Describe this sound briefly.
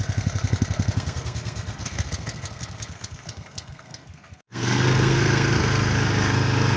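Swaraj Code mini tractor's engine running steadily while it works a rear-mounted rotary weeder.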